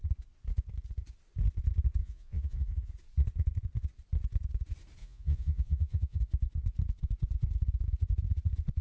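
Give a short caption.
A large porous sponge rubbed and scrubbed against a microphone's metal mesh grille, in several bouts of dense, muffled, low scratching rumble.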